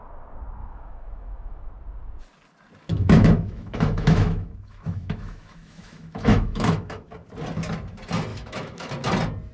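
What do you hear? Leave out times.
Clatter and knocks of metal camp-cooking gear being handled and set out.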